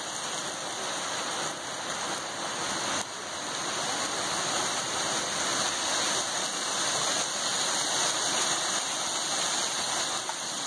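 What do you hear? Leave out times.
Hail and rain pelting down on a lawn and paved road: a steady, dense patter of many small impacts.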